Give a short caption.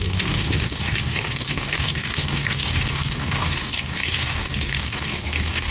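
Water gushing from a pipe onto cassava and pumpkin chunks in a woven bamboo basket, steady throughout, with splashing and rattling as a hand stirs and rubs the pieces to rinse them.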